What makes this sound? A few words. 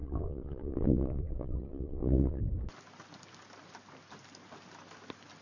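rain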